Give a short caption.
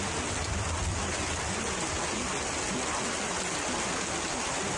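Steady rain falling.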